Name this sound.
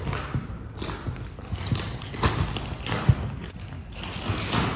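footsteps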